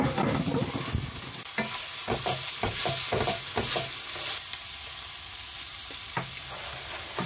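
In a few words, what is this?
chopping and frying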